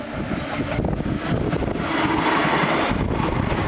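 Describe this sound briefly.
Wind buffeting the microphone.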